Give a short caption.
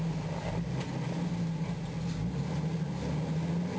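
Jeep Wrangler Rubicon's engine running at low speed as it crawls over rocks and ruts, the revs rising and falling again and again under the throttle.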